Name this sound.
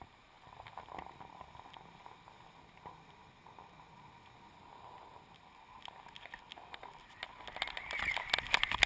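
wind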